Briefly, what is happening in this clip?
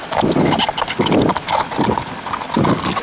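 Irregular rubbing and light knocks as a rubber inner tube is pushed by hand into a small lawn-tractor tire on a manual tire changer, and its right-angled valve stem is worked into place at the rim.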